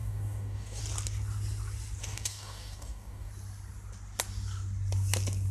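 Footsteps crunching through dry leaf litter and snapping twigs, with sharp cracks about two and a half, four and a half and five and a half seconds in.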